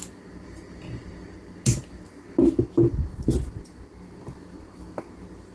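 Chunky plastic beads on stacked kandi bracelets clicking against each other and the beadwork as the wrist and hands move. One click about one and a half seconds in, then three louder clacks close together about a second later, and a faint tick near the end.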